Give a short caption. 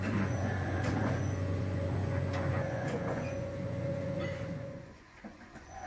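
Soap-making factory machinery running in a repeating mechanical cycle over a steady low hum.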